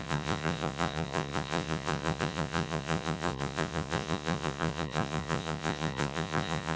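The 150 Case steam traction engine working, its exhaust chuffing out of the stack in an even, rapid beat of about five chuffs a second. The engine is running under load as it pulls a plow.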